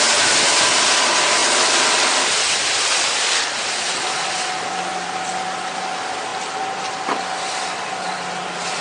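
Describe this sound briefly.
Boat running at speed: a loud rush of wind and water spray past the hull over the steady drone of the boat's motor.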